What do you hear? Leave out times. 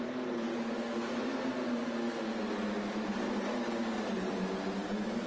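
Turbocharged diesel engine of a Case IH pulling tractor running at full power under load, its pitch sagging slowly as the sled bogs it down.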